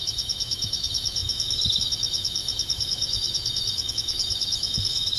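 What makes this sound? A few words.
insects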